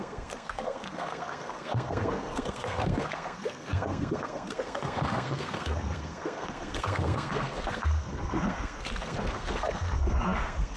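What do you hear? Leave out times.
Kayak paddle strokes splashing in river water as a kayak is paddled along steadily, with water washing past the hull.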